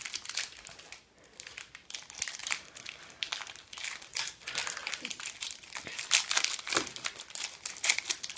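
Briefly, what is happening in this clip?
A foil trading-card packet being crinkled and opened by hand.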